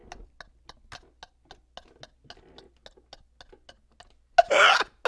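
Man's breathless, wheezing laughter: a quiet run of short clicking puffs, about four a second, breaking into loud laughter about four and a half seconds in.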